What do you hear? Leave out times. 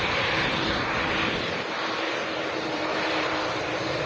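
Boeing 787-8 Dreamliner's Rolls-Royce Trent 1000 turbofans running at taxi power as the airliner rolls close past: a steady jet rush with a constant hum.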